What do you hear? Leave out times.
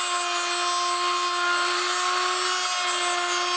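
Homemade copy milling machine running, its cutter milling a wooden lure blank.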